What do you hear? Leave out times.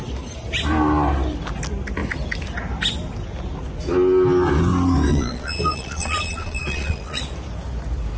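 Gyr heifers mooing in a pen, four separate calls.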